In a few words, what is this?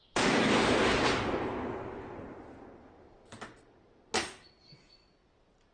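rifle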